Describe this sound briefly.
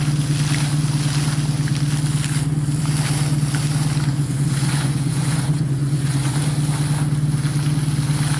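Air compressor running steadily with a deep, constant hum while water gushes out of a borewell's blue PVC casing pipe and splashes down, in uneven surges. The sound of a borewell being flushed with compressed air.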